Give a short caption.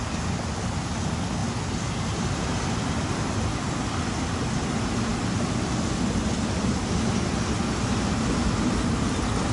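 Steady road traffic noise, a continuous low rumble of passing cars and trucks. The siren is not sounding.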